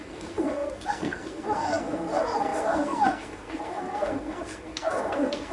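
One-week-old basset hound puppies squeaking and whimpering as they nurse, many short high calls overlapping throughout.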